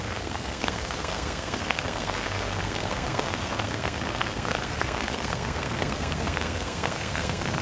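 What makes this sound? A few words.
rain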